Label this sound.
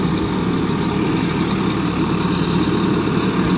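motor grader engine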